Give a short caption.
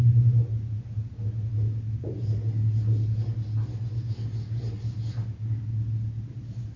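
Dry-erase marker hatching on a whiteboard: runs of quick back-and-forth scratchy strokes, faint over a steady low room hum.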